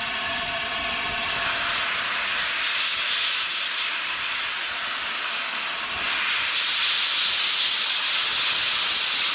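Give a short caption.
The Peppercorn A1 Pacific steam locomotive 60163 Tornado, standing at the platform, blowing off steam with a loud, steady hiss.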